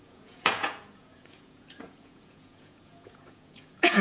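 A person reacting to a straight tequila shot: a short harsh burst of breath about half a second in, then near the end a loud, drawn-out groan of disgust as the shot burns.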